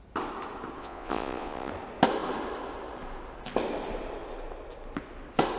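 Tennis rally: sharp cracks of racket strings striking the ball, mixed with ball bounces on the court, about one to two seconds apart. Each hit echoes through a large indoor hall. The loudest strikes come about one and a half seconds in and near the end.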